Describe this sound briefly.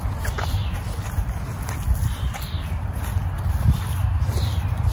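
Wind buffeting the microphone in a steady low rumble.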